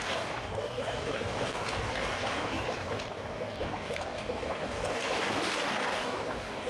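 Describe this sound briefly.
Lake water lapping and sloshing at the water's edge.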